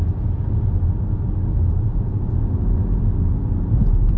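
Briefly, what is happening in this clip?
Car driving on the road: steady low rumble of the engine and tyres.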